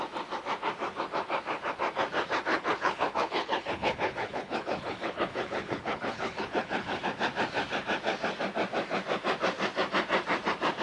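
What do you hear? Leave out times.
LNER J27 0-6-0 steam locomotive 65894 working a goods train.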